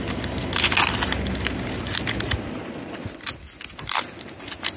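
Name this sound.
knife chopping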